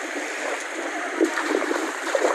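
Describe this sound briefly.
Small waves washing in steadily on a sandy shore, swelling and easing, with short bouts of splashing as a child wades out into the shallow sea.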